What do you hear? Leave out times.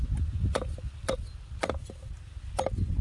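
A cleaver chopping a peeled sugarcane stalk into chunks on a wooden cutting board.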